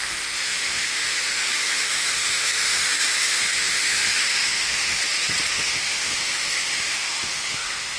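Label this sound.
stream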